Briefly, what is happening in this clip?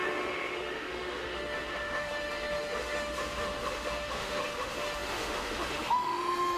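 Three-rail O-gauge model trains running on the layout with a steady rumble and low hum, over which a model locomotive's onboard sound system gives several train-whistle signal blasts.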